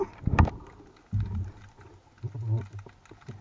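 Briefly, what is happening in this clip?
Muffled underwater knocks, thuds and water noise heard through a diving camera's housing as a spearfisher moves with a speargun. The sounds come in uneven bursts.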